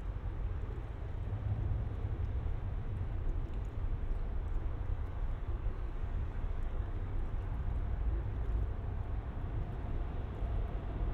Wasser, drei Brücke drüber, Knarzen, Güterzug, Urban